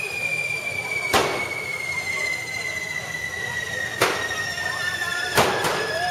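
Correfoc fireworks: one long pyrotechnic whistle that slowly falls in pitch, with sharp firecracker bangs about five times, the last two close together near the end.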